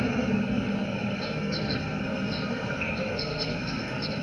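Steady low rumble of street traffic, with faint light ticks here and there.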